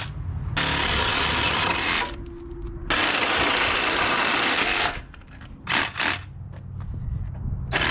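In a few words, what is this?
power tool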